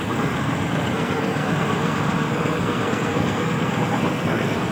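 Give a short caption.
Farm truck's engine running steadily.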